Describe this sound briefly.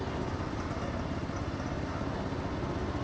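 An engine running steadily, a constant drone with no change in pitch or level.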